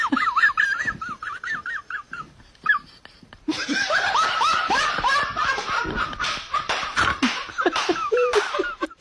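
A person laughing in quick, high-pitched bursts, dying down briefly, then starting again and cutting off suddenly near the end.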